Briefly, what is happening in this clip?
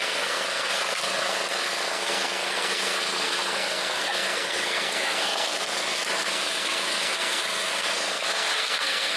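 Highbanker at work: water rushing over the sluice with a steady hum from the pump's small engine underneath. Gravel and rocks clatter with occasional sharp knocks from a shovel.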